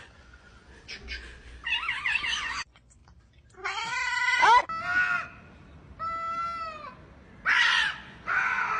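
Cats meowing and yowling: a run of separate drawn-out cries, several wavering or bending in pitch. The last two, near the end, are louder, harsher yowls from two cats squaring off to fight.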